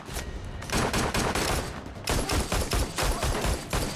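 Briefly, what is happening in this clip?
Gunfire in a shootout.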